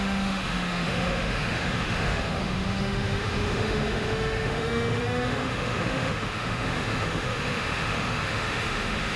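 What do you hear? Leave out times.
Honda sportbike's inline-four engine running hard on track, its pitch falling and climbing again several times, under a heavy rush of wind on the on-board microphone.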